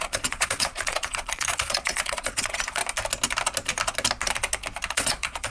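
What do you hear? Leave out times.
Fast, continuous typing on an Ortek MCK-142Pro keyboard with Alps SKCM White switches whose click leaves have been removed, making them linear.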